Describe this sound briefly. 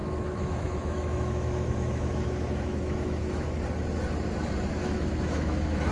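2004 JCB 3CX backhoe loader's four-cylinder diesel engine running steadily while the machine moves about and lifts its front loader bucket.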